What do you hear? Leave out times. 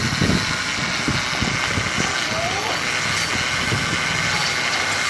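RC hydraulic excavator running with its pump at a steady hum and whine while its metal bucket drags and scrapes through soil.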